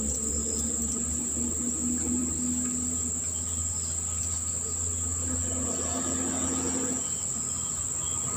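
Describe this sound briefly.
Insects chirring as one steady, continuous high-pitched tone.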